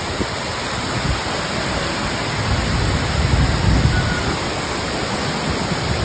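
Heavy rain pouring down in a strong windstorm: a steady rushing hiss, with gusts of wind buffeting in low surges that swell about three and a half seconds in and again near the end.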